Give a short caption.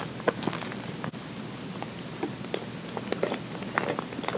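Close-miked chewing of soft chocolate roll cake: wet mouth sounds with many small, quick clicks.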